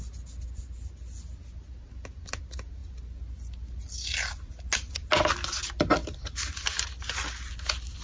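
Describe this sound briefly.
Paper and tape being handled on a desk: rustling and scraping as small collage pieces and washi tape are torn and pressed down, with a few sharp snaps.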